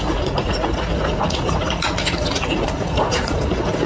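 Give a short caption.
Two people eating boiled dumplings: close-up chewing, with scattered light clicks and taps of chopsticks against a metal tray.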